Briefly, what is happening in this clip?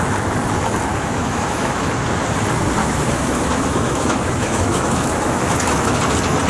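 Road traffic on a snowy street: car engines and tyres running steadily.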